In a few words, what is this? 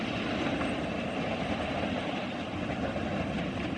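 train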